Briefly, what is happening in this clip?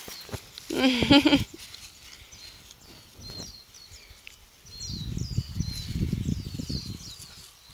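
Outdoor ambience with wind buffeting the microphone and faint, repeated bird chirps in the background.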